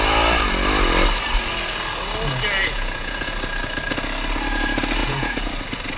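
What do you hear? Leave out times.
Trials motorcycle engine running at low revs, with occasional rises in pitch as the throttle is worked on a steep rocky climb.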